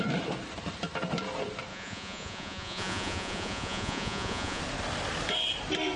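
Street traffic noise with short vehicle horn toots near the end, over metal clinks and scrapes of a long ladle in a large aluminium cooking pot.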